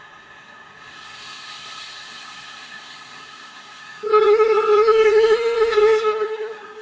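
L&Y Class 23 0-6-0 saddle tank steam locomotive hissing steam, then sounding its whistle a little over four seconds in: one long blast, rising slightly in pitch, held for about two seconds before dying away.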